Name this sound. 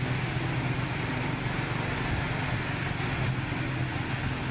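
vehicle engine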